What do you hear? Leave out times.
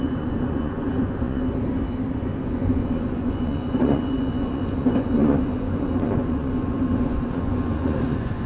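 JR 701 series electric train running, heard from inside the car: a steady rumble of wheels on rail with a few sharp rail-joint clicks.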